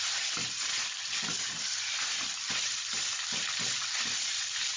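Shredded beef in tomato sofrito sizzling in a nonstick frying pan: a steady frying hiss. A silicone spatula stirs and scrapes through it with about two strokes a second.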